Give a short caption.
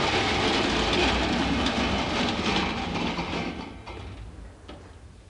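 Wheeled metal trolley loaded with stainless-steel pans rattling and clattering as it is pushed along a hard floor.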